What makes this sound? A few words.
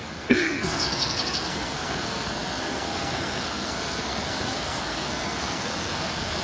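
waterfall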